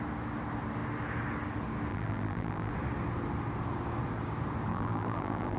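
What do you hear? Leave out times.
Diesel freight locomotives approaching from a distance: a steady engine drone with a low hum, slowly growing louder.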